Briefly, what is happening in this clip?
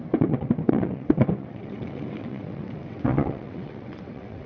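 Fireworks display.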